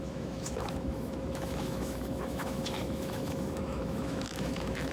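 Room noise with a steady electrical hum and a low rumble, and scattered clicks and rustles of folders and a pen being handled close to a phone's microphone. One sharp click about four and a half seconds in is the loudest sound.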